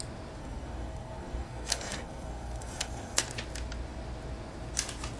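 Scattered clicks and light knocks of a tablet's plastic bezel and its freshly mounted digitizer glass being handled and set down on a wooden table, the sharpest knock about three seconds in, over a faint steady hum.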